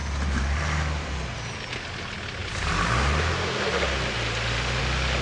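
Nissan GQ Patrol 4WD engine running under load as it crawls up rock steps, its pitch rising and falling as the driver works the throttle.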